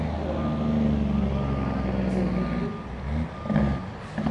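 A vehicle's reversing alarm beeping about once a second over the steady hum of a truck engine, with a few short bumps near the end.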